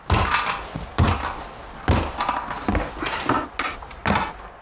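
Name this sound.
knocks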